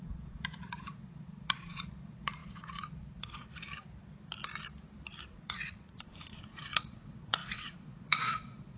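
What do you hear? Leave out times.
Thick yoghurt scraped out of a bowl with a metal spoon into a plastic blender beaker: a string of spoon clicks and short wet scrapes and plops.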